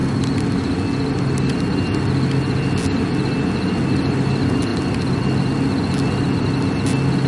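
Steady low rumble of fire apparatus diesel engines running to pump water to an aerial master stream, with a thin high chirping pulse above it.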